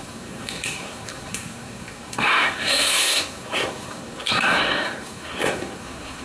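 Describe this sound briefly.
Person chewing watermelon.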